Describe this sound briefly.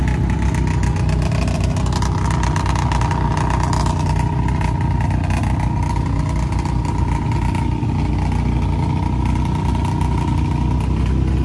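Vehicle engines running loudly and steadily.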